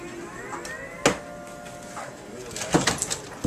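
A cat's drawn-out meow that rises in pitch and is held for about two seconds, with a few sharp knocks around it.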